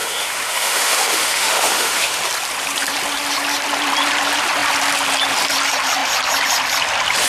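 Steady rush of flowing stream water, with a faint low hum joining it about two and a half seconds in.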